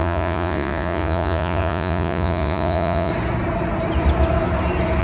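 Outdoor ambience: small birds chirping now and then over a steady faint hum and a low rumble.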